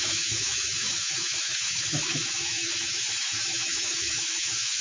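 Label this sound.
water faucet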